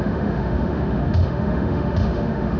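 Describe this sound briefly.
A steady low hum with three short knocks.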